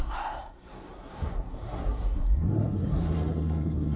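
A car door shuts with a thud just after the start. About two and a half seconds in, a Ford Mustang's V8 engine is started and settles into a steady idle.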